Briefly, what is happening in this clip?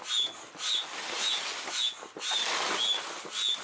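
Foot pump inflating an inflatable boat's tubes.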